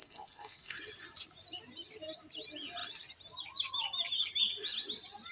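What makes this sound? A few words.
insects and birds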